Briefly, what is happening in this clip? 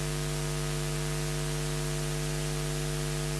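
Steady electrical mains hum with many evenly spaced overtones and a layer of hiss, from the audio feed while the microphone is switched off.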